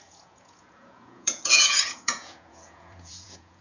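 A metal spoon scraping and clinking against a stainless steel pot while stirring chopped goat meat and onions; the loudest scrape comes about one and a half seconds in, a sharp clink just after, and softer scraping near the end.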